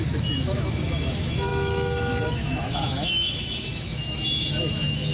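A vehicle horn sounds once, a steady single-pitched toot under a second long about one and a half seconds in, over the steady chatter of a large crowd and street noise.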